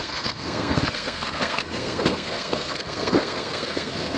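Muffled, steady rush of moving water with a low rumble, as heard by an underwater camera.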